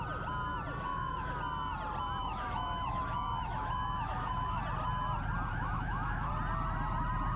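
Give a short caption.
Several fire truck sirens wailing at once, their rising and falling pitches overlapping, over the low drone of the trucks' engines.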